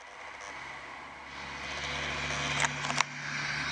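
A motor vehicle's engine running with a low, steady drone that grows louder over the last couple of seconds as it comes closer, with two brief clicks near the end.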